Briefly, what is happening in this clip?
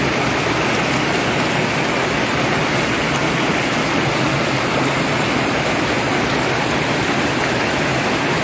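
Steady rushing of flowing water, an even unbroken hiss with no distinct splashes standing out.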